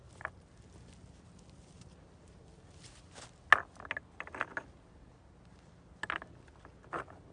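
Small stones being set in place and stacked by hand, with scattered clicks and knocks of stone on stone, the loudest about three and a half seconds in.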